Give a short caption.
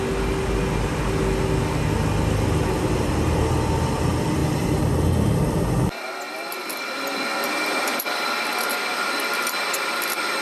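Metal lathe running as it turns a steel axle shaft, heard in several joined takes.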